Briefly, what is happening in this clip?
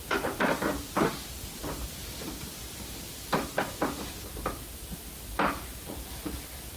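Sparse light clicks and knocks of hard plastic baby toys being handled, about ten in all, some in quick pairs, against near silence.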